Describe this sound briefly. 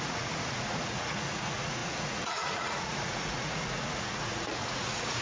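Large pot of anchovy broth at a rolling boil, a steady bubbling hiss.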